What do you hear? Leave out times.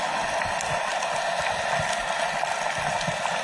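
Underwater ambience: a steady watery hiss with scattered faint clicks and crackles.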